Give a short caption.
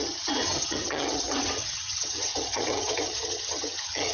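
Stuffed pointed gourds simmering in a thick yogurt masala in a pan, making a steady sizzle, with a spatula scraping and knocking against the pan now and then as the gourds are turned. A low steady hum lies under it.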